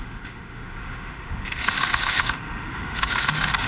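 Outdoor street ambience: a steady low rumble of wind and distant traffic, with two short runs of rapid clicking or rattling in the second half.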